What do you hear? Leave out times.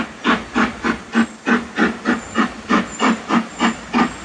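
LMS Black Five 4-6-0 steam locomotive 44871 pulling away from a near standing start, its exhaust beats echoing through the cutting.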